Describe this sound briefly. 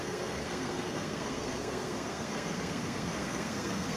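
PKP EP09 electric locomotive starting a passenger train away from the platform: a steady running hum.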